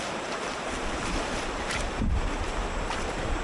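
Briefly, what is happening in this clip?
River water rushing and splashing steadily.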